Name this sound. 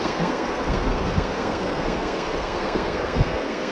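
river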